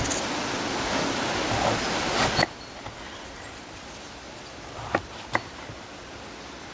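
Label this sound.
knife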